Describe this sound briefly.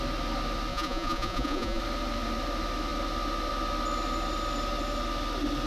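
A 20-watt diode laser cutter running.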